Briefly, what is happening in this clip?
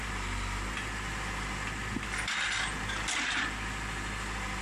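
Hydraulic breaker on a Case backhoe loader hammering limestone in bursts of rapid blows.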